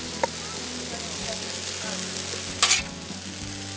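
Rice, eggs and scallions sizzling on a hot flat-top griddle, with a metal spatula chopping and scraping against the griddle's steel surface, loudest about three seconds in.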